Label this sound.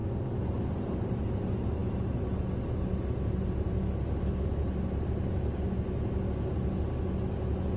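bus engine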